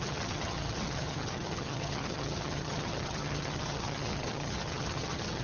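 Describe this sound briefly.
Harsh noise wall: a dense, unchanging wall of heavily distorted static noise, very loud and heaviest in the low end, with no rhythm, pitch or variation.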